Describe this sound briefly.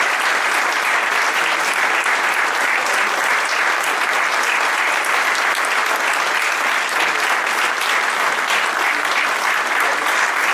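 Long, unbroken applause from an audience, many hands clapping.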